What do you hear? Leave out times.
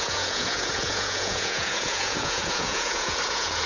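Chicken breast strips sizzling as they hit hot sesame oil in a pan and are stirred.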